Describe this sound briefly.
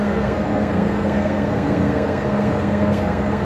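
A steady mechanical hum with one constant low tone and a fainter higher tone, like an appliance or air conditioning running.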